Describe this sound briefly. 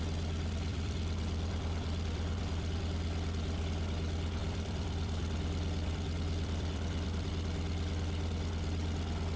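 Wright R-975 nine-cylinder radial engine of a BT-15 trainer running on the ground with its propeller turning: a steady, loud drone with a strong low hum.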